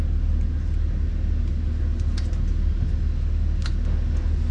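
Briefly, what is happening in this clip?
Steady low diesel engine rumble.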